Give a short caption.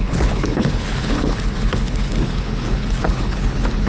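Hard plastic and metal objects knocking and clattering as hands rummage through a plastic bin of scrap, over a steady low hum.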